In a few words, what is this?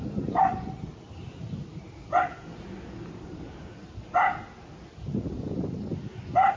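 dog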